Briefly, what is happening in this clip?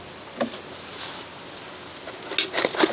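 A plastic electric kettle is lifted off its base with a few sharp clicks and knocks.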